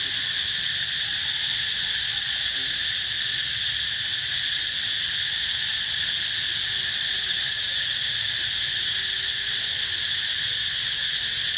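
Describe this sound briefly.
Steady chorus of insects, a shrill high drone that holds constant without a break.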